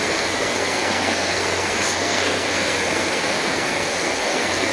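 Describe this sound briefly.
A shallow river running steadily over stones, a constant rush of water.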